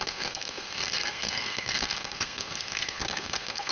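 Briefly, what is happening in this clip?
Plastic parts of a 3D-printed clock movement clicking and rattling as they are handled and pulled apart: a rapid, uneven run of small clicks and knocks.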